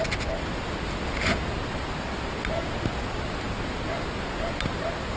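Two sharp clicks about two seconds apart, with a fainter tick just after the first, over a quiet background hiss.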